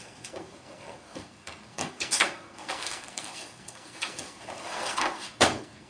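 A cardboard chess set box being unpacked: the lid lifted off, a plastic bag of pieces and a folding board pulled out, giving scattered rustles, scrapes and light knocks. A sharp knock about five and a half seconds in.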